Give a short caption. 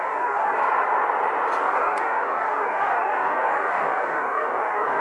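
Steady outdoor background noise, an even hiss.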